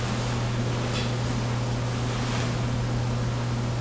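A steady low hum with room hiss, and a few faint rustles about one and two and a half seconds in.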